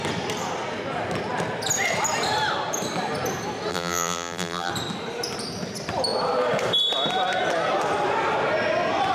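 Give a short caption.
Basketball being dribbled on a hardwood gym floor, with players and spectators talking and calling out all through, echoing in a large gym.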